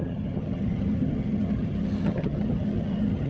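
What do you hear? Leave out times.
Can-Am Renegade 800 quad's V-twin engine running at a steady pace on a stony dirt track, its pitch dipping and rising again several times as the throttle eases off and opens.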